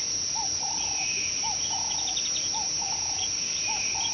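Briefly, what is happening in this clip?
Steady high-pitched insect drone in African bush, with birds calling over it.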